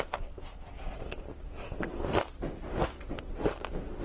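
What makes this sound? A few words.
ice chewing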